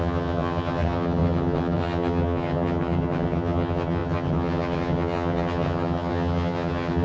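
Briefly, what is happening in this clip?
A 2003 Ford F350's 6.0 L turbodiesel V8 accelerating.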